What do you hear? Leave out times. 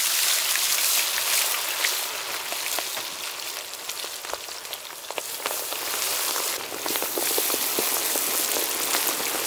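Prawns frying in sesame oil, a steady loud sizzling hiss.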